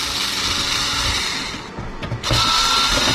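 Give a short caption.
Cordless power screwdriver running, backing screws out of a CB radio's metal case.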